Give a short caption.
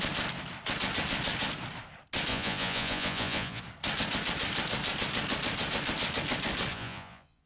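U.S. Ordnance M2HB-QCB .50 BMG heavy machine gun firing full-auto in about ten long bursts with only brief pauses between them, each burst a steady rhythm of loud shots.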